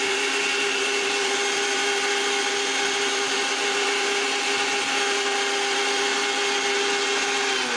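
Electric mixer grinder running at full speed, grinding cumin seeds in its small stainless-steel jar: a loud, steady motor whine. About seven seconds in it is switched off and winds down with a falling pitch, followed by a click.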